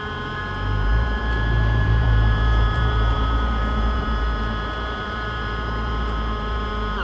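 Stepper motor of a DIY camera slider under grbl control, whining at several fixed pitches as it drives the camera carriage along its rails, with a low hum joining about half a second in. Near the end the whine glides down in pitch and stops as the motor decelerates to a halt at the end of the move.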